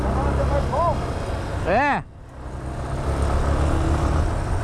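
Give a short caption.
Motorcycle engine, the Yamaha Fazer 250 single, running on the road with heavy wind noise on a helmet-mounted camera.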